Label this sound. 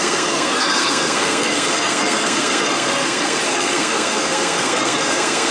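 gas torch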